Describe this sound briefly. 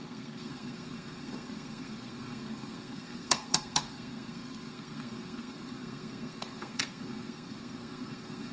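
Ground chicken, shredded cabbage and carrots sizzling in a frying pan while being stirred and scraped with a slotted spatula.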